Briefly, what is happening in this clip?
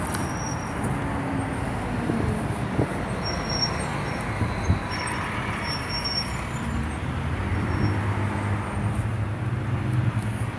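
Road traffic: vehicles passing.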